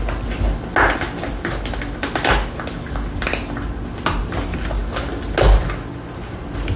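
Cooked lobster shell cracking and snapping as gloved hands twist and pull a whole lobster apart: a handful of sharp cracks, the loudest about half a second in and near five and a half seconds in.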